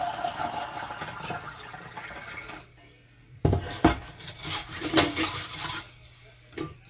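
Hot water pouring from a kettle through a stainless steel canning funnel into a glass mason jar of beans, with a slightly falling pitch as the jar fills, stopping after about three seconds. Then two sharp knocks and a few clinks as the funnel and a plastic bubble-remover tool knock against the glass jar.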